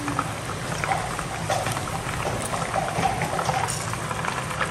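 Chicken pieces frying in hot oil in a wok: a steady sizzle with many small crackles and pops.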